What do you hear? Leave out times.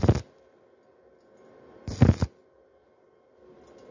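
Stick (arc) welder tacking a rusty steel plate to a galvanized tube.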